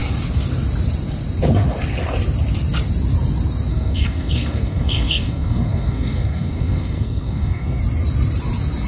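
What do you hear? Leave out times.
A steady insect chorus of evenly repeated high chirps, with a few sharp clicks and rustles scattered through it.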